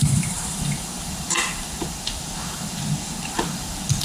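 A few faint, separate metallic clicks as the pinion cross-shaft and carrier of an open C2 Corvette differential are handled. The shaft is sliding out of the carrier, which the owner thinks means its retaining pin is broken.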